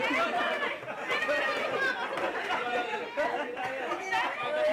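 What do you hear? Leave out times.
Several voices talking and calling out over one another at once: lively group chatter.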